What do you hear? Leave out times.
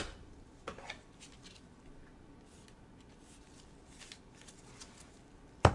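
Trading cards and their packaging being handled by gloved hands.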